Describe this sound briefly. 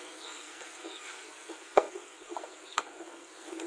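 Minced meat sizzling in a steel wok, with a metal spatula now and then clicking and scraping against the pan, and chickens clucking in the background.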